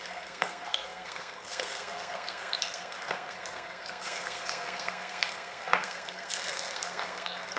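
Vegetable Manchurian balls deep-frying in hot oil in a kadai: a steady sizzle with scattered pops and crackles, growing fuller about one and a half seconds in as more balls are dropped in.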